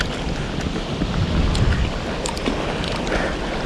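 Wind rumbling on the microphone over small waves lapping at a lake shore, with a few faint clicks.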